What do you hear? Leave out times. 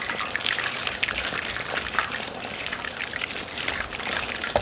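Chicken wings deep-frying in hot oil in cast iron Dutch ovens: a steady crackling sizzle that slowly eases off.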